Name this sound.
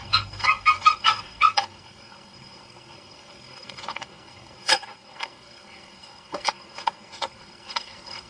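animal chirping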